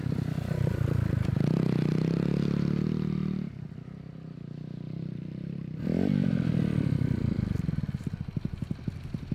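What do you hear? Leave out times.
Honda Z50R mini bike's small 49 cc four-stroke single-cylinder engine running under load off-road, revving up and down as the throttle is worked.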